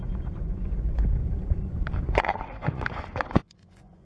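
Chairlift carrier rumbling along the haul rope, with a run of clattering knocks about two seconds in as the chair passes through a lift tower's sheave rollers. About a second later the rumble drops suddenly to a faint hiss.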